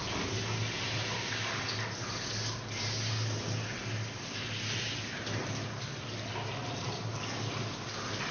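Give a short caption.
Water spraying from a handheld shower nozzle onto a wet Rottweiler's coat and splashing into a stainless-steel grooming tub, with a steady low hum underneath.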